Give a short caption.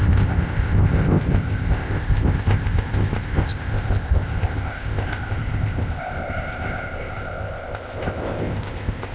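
Electric skateboard wheels rolling over a rough dirt track, a dense steady rumble and rattle, with wind buffeting the microphone and a faint whine that wavers in pitch.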